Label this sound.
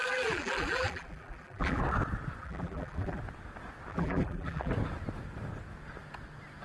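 quadcopter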